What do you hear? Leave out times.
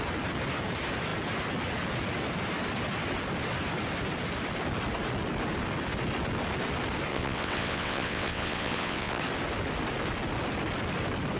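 Yamaha Lander 250 motorcycle ridden at steady road speed: loud wind rushing over the microphone, with the single-cylinder engine's drone underneath.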